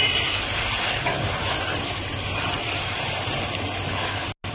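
Chicken curry with tomatoes and green chillies sizzling in an aluminium karahi as a wooden spatula stirs it: a steady frying hiss. It cuts out for a moment near the end.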